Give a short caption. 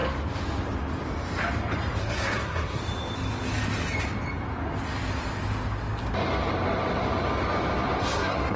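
Empty engineering-train wagons rolling past at low speed, their wheels clacking irregularly over rail joints.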